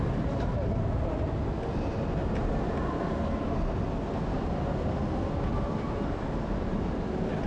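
Busy city street ambience: a steady low rumble of traffic and crowd, with passersby's voices faintly mixed in.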